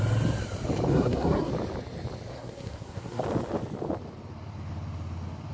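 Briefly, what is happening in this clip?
Motorcycle engine running as the bike is ridden at low speed.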